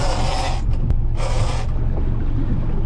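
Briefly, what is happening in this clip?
Suzuki 140 outboard motor running steadily as a low hum, under a constant noise of wind and water.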